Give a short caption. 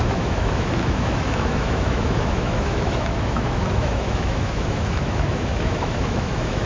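Steady, heavy rain falling.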